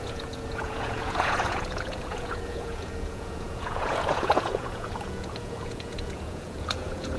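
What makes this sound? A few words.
water splashing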